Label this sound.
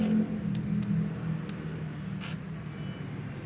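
car engine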